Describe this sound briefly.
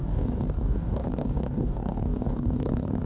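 Car cruising at steady speed, heard from inside the cabin: an even low rumble of tyres and engine with a steady hum.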